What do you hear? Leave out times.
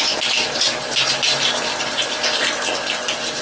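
Domestic cat eating from a bowl.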